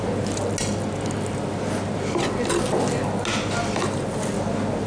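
Metal pasta server clinking against the frying pan and a ceramic plate while tagliolini are lifted and plated: two sharp clicks, one about a second in and one about two-thirds through, with softer knocks between.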